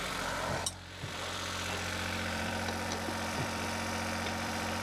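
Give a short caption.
A steady engine-like hum throughout, with a few light metallic clicks and knocks from parts being handled.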